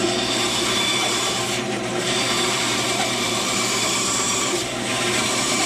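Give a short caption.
Benchtop band saw running steadily, its blade cutting a cedar board.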